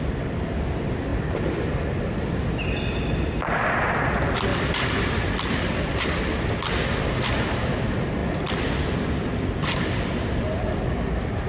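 Honor guard's metal-tapped boot heels striking the stone floor in a slow, measured drill. There is one loud clack with a short ring about a third of the way in, then a regular clack roughly every half second to second.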